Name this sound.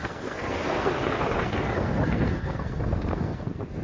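wind noise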